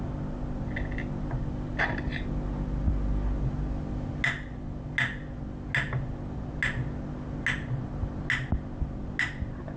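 Kitchen knife slicing a peeled banana into rounds on a plate. From about four and a half seconds in, each cut ends in a sharp click of the blade on the plate, a little more than one a second, at a steady rhythm.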